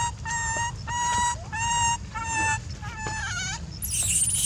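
Baby macaque giving a string of repeated high-pitched coo calls, about two a second, breaking into a loud shrill scream near the end.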